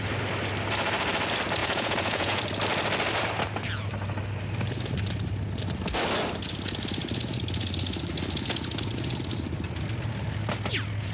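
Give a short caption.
Battle gunfire: a belt-fed machine gun firing steadily with rifle shots mixed in, a few louder blasts, and a steady low rumble underneath.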